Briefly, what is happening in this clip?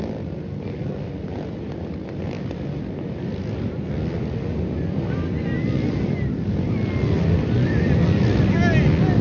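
Several dirt-bike engines revving and racing.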